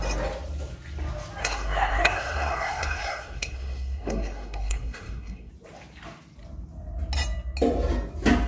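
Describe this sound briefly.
A metal spoon clinking and scraping against a ceramic plate as food is scooped up and eaten, in short irregular clicks.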